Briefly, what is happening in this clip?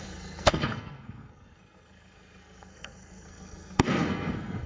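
Sony Fireworks 'Poland' sky shot.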